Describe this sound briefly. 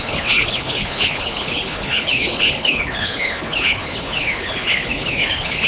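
Small birds chirping and twittering without a break, many quick high chirps and short trills over a steady background hiss.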